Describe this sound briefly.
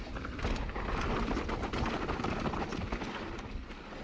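Wind buffeting an action camera's microphone as a mountain bike rides down a dirt bikepark trail, with tyre noise and low thumps over bumps.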